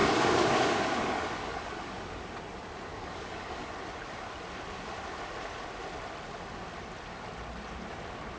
大武崙澳仔漁村, Keelung City - On the coast
sound of the waves, On the coast
Zoom H2n MS+XY +Sptial Audio